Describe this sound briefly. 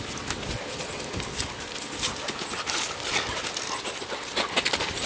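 Dogs running and scuffling in play, their paws thudding and pattering on artificial turf and wooden pallets, with scattered knocks and clicks.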